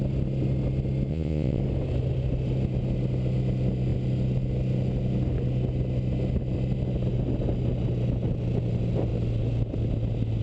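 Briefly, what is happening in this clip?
BMW R75 air-cooled boxer twin running steadily at cruising speed under light throttle, heard from the bike with wind and road noise.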